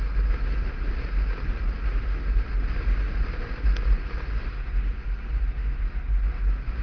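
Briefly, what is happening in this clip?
Wind rumbling on the microphone of a camera on a moving motorcycle, with a steady hum of engine and road underneath.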